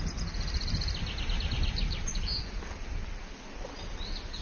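Songbirds singing: a fast trill of repeated high notes over the first couple of seconds, then a few scattered chirps, over a low, steady rumble.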